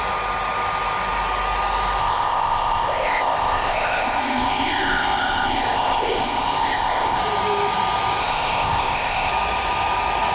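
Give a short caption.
Small handheld hair dryer running steadily, blowing air over a baby monkey's fur: a constant rush of air with a thin steady whine.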